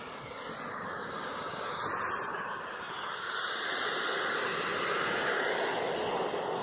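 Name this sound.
model jet engine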